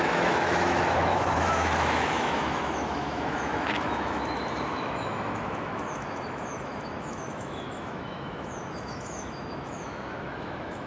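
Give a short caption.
Open-air railside ambience.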